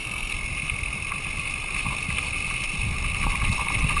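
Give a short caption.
Mountain bike riding down a dirt singletrack, heard from a camera on the bike or rider.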